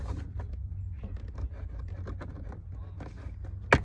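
Plastic armrest console trim panel of a Toyota Camry being worked loose by hand, with a run of small plastic clicks, then one sharp snap near the end as its retaining clips pop free.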